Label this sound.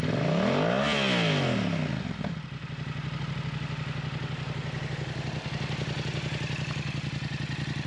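motorcycle engine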